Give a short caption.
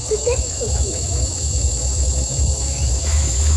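Insects chirring steadily, with a low, uneven rumble of air buffeting the microphone beneath.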